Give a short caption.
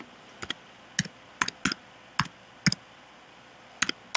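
Computer keyboard keys clicking as an IP address is typed.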